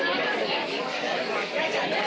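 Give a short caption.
Chatter of many people talking at once in a crowded, large indoor hall, with no single voice standing out and no sudden sounds.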